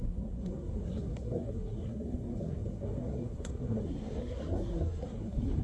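Wind buffeting the microphone: a steady, loud low rumble that rises and falls, with a few faint ticks.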